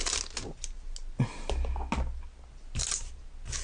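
Foil wrapper of a Pokémon card pack crinkling and crackling as it is handled, in short, uneven rustles.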